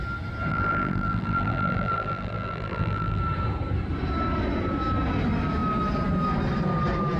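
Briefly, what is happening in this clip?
CFM LEAP-1B jet engines of a Southwest Boeing 737 MAX climbing overhead: a steady rush that grows louder as the jet comes closer.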